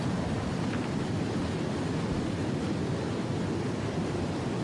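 Fast-flowing river rushing past the bank, a steady loud noise of churning water.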